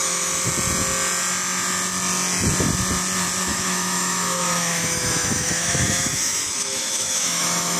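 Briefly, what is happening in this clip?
Bench polishing machine's motor and buffing wheel running steadily, with a high whine and hiss, as a metal watch case is pressed against the compound-loaded wheel; the tone wavers a little as the pressure on the wheel changes.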